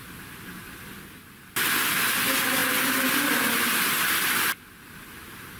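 Steady recording hiss, then a sudden boosted stretch of loud hiss about one and a half seconds in, lasting about three seconds and cutting off sharply, with a faint low murmur in it that the investigators caption as a spirit voice saying "You gotta see my room."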